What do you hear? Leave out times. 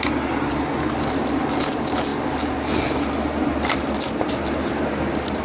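Lincoln pennies clinking and clicking against one another as they are picked up and pushed around a pile on a cloth. The clicks come in short irregular clusters, with gaps between them.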